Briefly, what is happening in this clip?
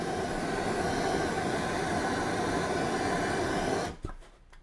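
Handheld torch on a MAP-Pro propylene gas cylinder, burning with a steady hiss as it heats the crankcase to free the main shaft.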